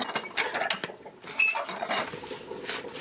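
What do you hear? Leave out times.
Metal tortilla press being worked by hand: the lid and lever clack down onto a ball of masa between plastic sheets.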